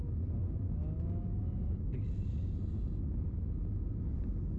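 Airbus A320-family jet on its landing roll, heard from inside the cabin: a loud, steady low rumble of the engines and the wheels on the runway. A faint rising whine comes in about a second in, and a brief hiss comes about two seconds in.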